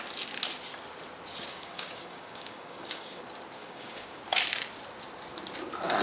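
Scattered light clicks and rustles of hands and a small wrench working at the engine's water pump drain bolt. Near the end a soft rising trickle starts as coolant begins to run out of the drain.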